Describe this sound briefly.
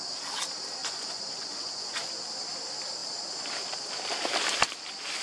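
A steady, high insect chorus drones throughout, with scattered rustles and crackles of dry leaf litter.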